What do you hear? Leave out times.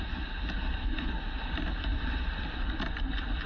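A dog sled running over a packed snow trail behind its dog team: steady sliding noise with a heavy low rumble, broken by many short sharp clicks and knocks.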